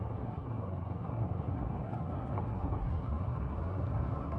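Motorcycle ridden at a steady speed: a steady low engine hum with road noise.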